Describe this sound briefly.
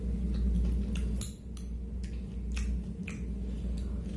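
Mukbang eating sounds: a hand squishing and mixing rice with chicken curry on a plate, chewing, and a spoon scraping and clicking now and then against a ceramic bowl. A steady low hum runs underneath.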